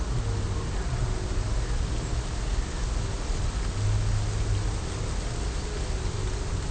Tempelhofer Feld, Berlin, Deutschland - Sunday morning, wind in poplars
autumn Sunday morning, wind and churchbells
(Sony PCM D50, DPA4060)
Berlin, Germany, 12 October 2014